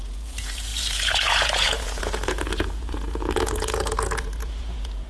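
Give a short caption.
Thin, uncooked custard mixture poured from a glass bowl into a metal saucepan, its stream splashing and dripping into the pan.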